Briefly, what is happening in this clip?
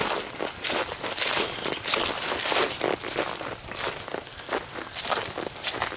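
Footsteps of someone walking through long grass and over turf, an uneven run of soft crunching steps with some brushing of the stems.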